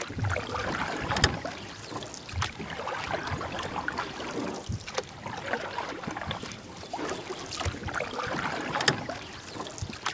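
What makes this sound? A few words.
paddle splash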